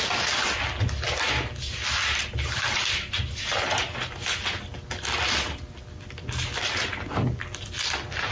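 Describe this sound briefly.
Pages of a Bible being flipped through by hand.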